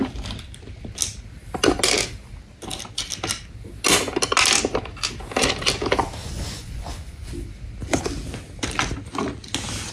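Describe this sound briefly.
Wooden Brio toy trains and track pieces clicking and knocking as they are handled and pushed along, in irregular taps with a few louder knocks.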